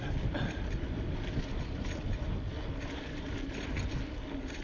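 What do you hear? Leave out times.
Steady low rumbling noise, typical of wind buffeting a bike-mounted camera's microphone and tyres rolling over a mountain-bike trail.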